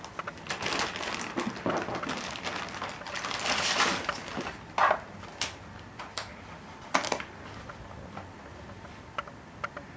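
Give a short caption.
Clear plastic bag crinkling and rustling in irregular bursts as hands peel it off a laptop, with scattered sharp clicks and light knocks from handling.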